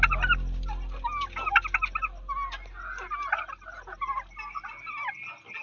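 Young chickens calling, a quick run of short, high chirping calls and clucks.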